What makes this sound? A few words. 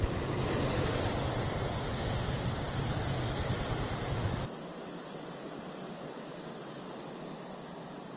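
rushing noise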